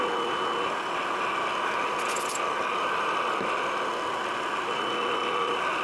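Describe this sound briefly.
Small benchtop lathe running while a drill bit cuts into a spinning 6061 aluminium crankcase blank, a steady cutting noise over a thin motor whine.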